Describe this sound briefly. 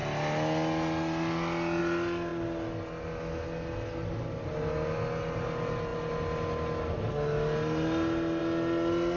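Sport-bike engine revving during a wheelie.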